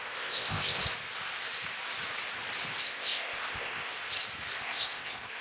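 Asian house martin fledglings chirping: short, high calls, singly and in quick pairs, scattered through, over a steady background hiss.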